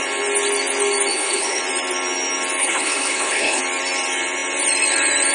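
A handheld stone polisher running steadily, its pad worked along the edge of a granite sink cutout. A high motor whine wavers up and down in pitch as the pad is pressed and moved.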